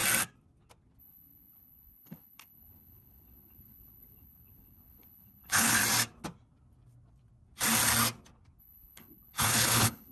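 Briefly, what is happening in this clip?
Cordless drill-driver running bolts through the fan grille into a replacement condenser fan motor.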